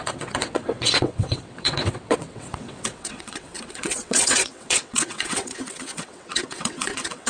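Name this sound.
plastic bricks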